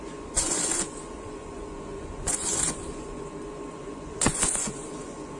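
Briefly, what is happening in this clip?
Stick (arc) welding 1.2 mm galvanized steel box tube with a welding rod.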